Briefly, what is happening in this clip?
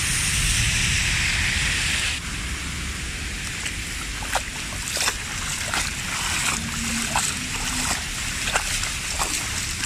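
Wind rumbling on the microphone over a steady wet hiss of water.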